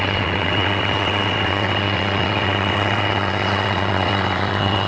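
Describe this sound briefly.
Belarus MTZ-3022 tractor's diesel engine running steadily under load while pulling a disc harrow through the soil, with a thin high whine over the engine for most of the time.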